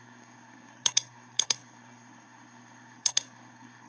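Computer mouse clicks: three pairs of short, sharp clicks, about one, one and a half and three and a quarter seconds in, over a faint steady electrical hum.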